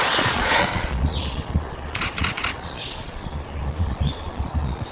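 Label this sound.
footsteps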